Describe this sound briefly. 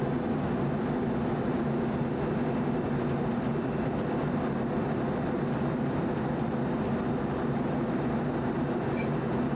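Airliner cabin noise inside an Airbus A321-200 in flight: a steady rush of engine and airflow noise with a constant low hum.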